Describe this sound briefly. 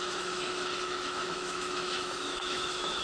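Railway station ambience: a steady hum under a hiss of background noise.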